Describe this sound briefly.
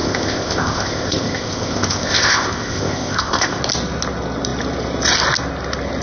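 A silicone spatula stirring thick blended tomato sauce with diced peppers and onions in an enamelled cast-iron pot: soft wet squelching with scattered light clicks and scrapes, over a low steady hum.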